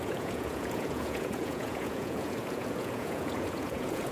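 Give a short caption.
Fast-flowing river rushing over rocks, a steady, unbroken rush of water.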